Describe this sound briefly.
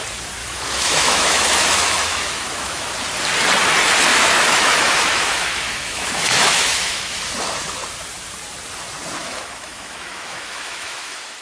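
Small waves washing up on a sandy beach, the surf rising and falling in about four surges.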